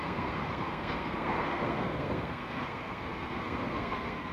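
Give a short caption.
Steady rushing noise of wind blowing across the phone's microphone.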